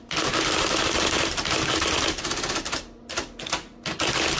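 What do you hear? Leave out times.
1980 IBM Selectric III electric typewriter typing in fast runs.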